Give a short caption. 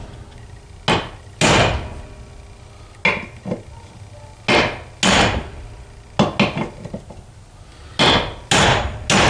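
Hammer blows on a steel bar driver, tapping a front input shaft bearing down into the aluminium front housing of an NP208 transfer case until it sits flush.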